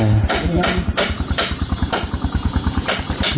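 Hammer blows on wood, a steady run of sharp knocks about three a second.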